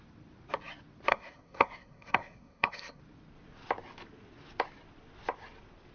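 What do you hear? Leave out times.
Kitchen knife cutting eggplant on a wooden cutting board: the blade knocks through onto the board about a dozen times at an unhurried, uneven pace.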